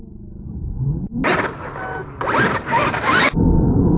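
Traxxas X-Maxx RC truck's brushless electric motor and drivetrain whining, rising and falling in pitch, in two sharply cut bursts starting about one and a half seconds in, over a low rumble.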